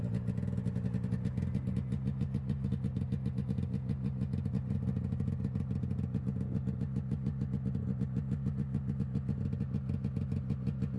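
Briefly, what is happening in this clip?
1998 Yamaha V Max 500 XT snowmobile's carbureted twin-cylinder two-stroke engine idling steadily.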